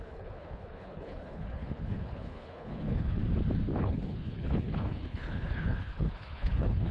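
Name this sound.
wind noise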